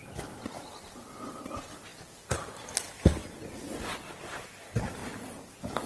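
A hiker's footsteps on a forest trail: a handful of irregular, sharp steps, the loudest about halfway through.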